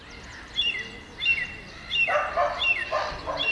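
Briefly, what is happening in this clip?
Songbirds singing.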